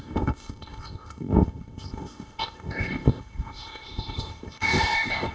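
Goats bleating: a clear, high bleat near the end, with a fainter one about a second before it, over low rumbling noise.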